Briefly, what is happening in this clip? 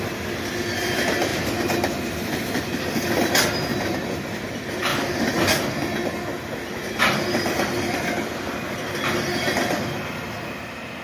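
Freight cars of a CSX train rolling steadily past, their wheels clacking irregularly over the rail joints above a constant rumble with a steady whining tone underneath.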